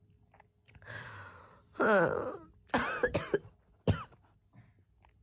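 A woman ill with COVID and a fever, her throat sore and dry, moaning and coughing: a falling moan about two seconds in, a few short strained sounds, then a sharp cough just after four seconds.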